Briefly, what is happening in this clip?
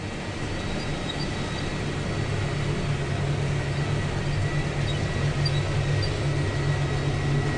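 Tractor engine running steadily under load while pulling a harrow, a continuous low drone heard from inside the cab.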